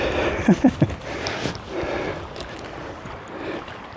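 Shallow, stony river flowing, with footsteps splashing through the water as a hiker wades across. Two short vocal grunts just under a second in.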